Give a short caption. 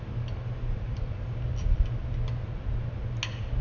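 Light metallic clicks and clinks of hand tools and small metal parts being worked.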